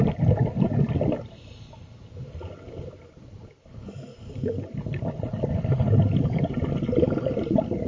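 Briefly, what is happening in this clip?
Scuba regulator exhaust.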